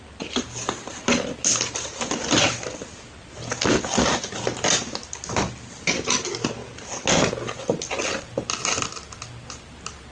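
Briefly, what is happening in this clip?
Clear plastic doll packaging and tissue paper being handled and pulled open.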